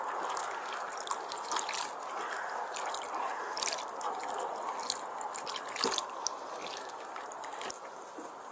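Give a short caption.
Hot soup being ladled and stirred in a large metal pot with a wooden spoon, the liquid splashing and trickling, with scattered light clicks and knocks of wood against metal.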